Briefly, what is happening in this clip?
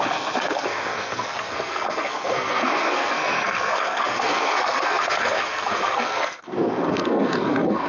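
Water splashing and churning in dense irregular spatters as a dog swims beside a kayak.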